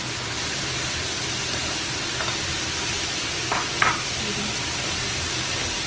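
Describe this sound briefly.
Stir-fry of French beans, carrot and minced pork sizzling steadily in a wok with a little added water, as a wooden spatula scrapes and turns it. A few sharp knocks of the spatula against the wok.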